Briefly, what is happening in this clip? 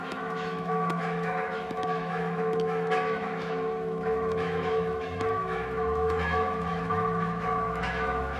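Church bells of a Mexican parish tower ringing a festive repique, the peal that announces the patronal feast: several bells struck in quick, continuous succession, their tones ringing on and overlapping.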